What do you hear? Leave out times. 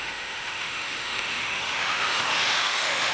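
HO scale model train running on the track.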